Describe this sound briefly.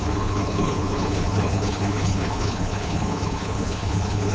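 Steady hum and fan noise of an induction cooktop running under a covered pan of simmering curry, with a thin high tone above the low hum.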